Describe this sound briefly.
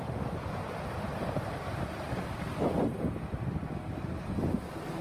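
2003 John Deere 7810's six-cylinder diesel engine running at idle, with wind buffeting the microphone in gusts.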